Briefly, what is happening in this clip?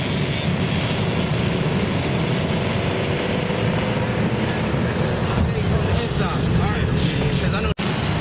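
Many dirt bike engines running and revving together under a dense, steady rumble.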